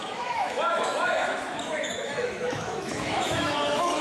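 Basketball being played in a gym: a ball bouncing on the hardwood floor, sneakers squeaking and players' indistinct calls, all echoing in the large hall.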